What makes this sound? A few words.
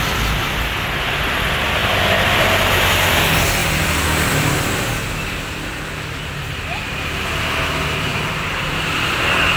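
engine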